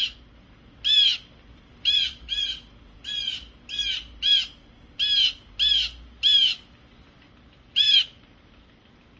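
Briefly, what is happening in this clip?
Blue jay giving short harsh jeer calls over and over, often two or three in quick succession with brief gaps between groups. These are scolding calls aimed at a cat.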